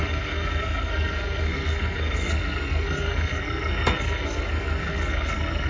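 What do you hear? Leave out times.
Remote-control 636 model crawler loader running, a steady engine-like hum, while its bucket and rear ripper are worked from the transmitter.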